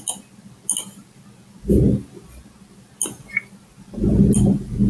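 Computer mouse clicks, single and spread out, with a short dull low rumble about two seconds in and a longer one near the end.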